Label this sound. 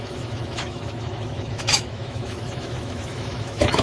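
spatula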